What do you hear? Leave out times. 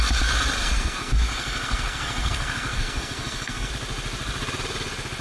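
Yamaha WR250R's single-cylinder four-stroke engine revving up and down in several bursts, with clatter and knocks as the bike crosses rocks and ruts.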